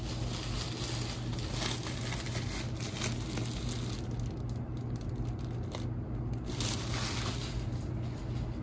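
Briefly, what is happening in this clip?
Crinkling and rustling of a vinyl record's glossy plastic-wrapped sleeve being handled.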